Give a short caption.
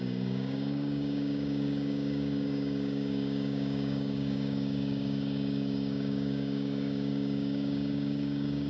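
Maruti Suzuki Alto 800's three-cylinder petrol engine running after a piston and ring rebuild.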